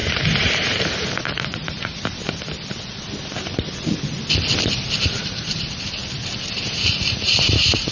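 African pygmy hedgehog sniffing and snuffling at a fleece blanket, with soft fabric rustling. A quick run of sharp clicks comes about a second in, then a few scattered single clicks.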